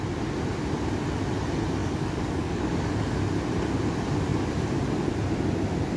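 Rough surf breaking on a sandy beach: a steady, even roar, heaviest in the low end.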